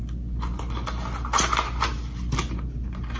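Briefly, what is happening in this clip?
Paper and cardboard packaging of an Apple Lightning adapter being opened by hand.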